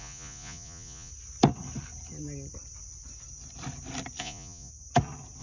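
A long curved knife chopping through a whole fish's head on a wooden board: three sharp knocks, one about one and a half seconds in and two close together near the end. A steady high-pitched insect buzz runs underneath.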